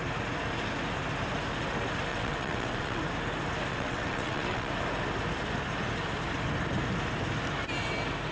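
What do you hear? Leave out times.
Steady noise of a moving road vehicle, an even rumble and hiss with no breaks.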